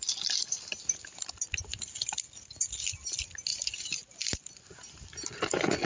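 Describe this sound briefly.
Small fire of dry twigs crackling and snapping in scattered clicks.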